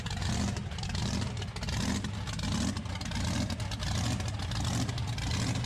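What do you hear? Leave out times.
A side-by-side's engine runs at a steady pitch.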